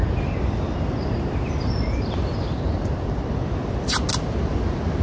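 Outdoor ambience: a steady low wind rumble on the microphone, with faint birdsong chirps in the first half and two sharp clicks close together about four seconds in.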